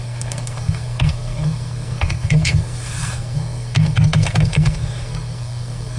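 Typing on a computer keyboard: scattered keystrokes, then a quick run of them about four seconds in, over a steady low electrical hum.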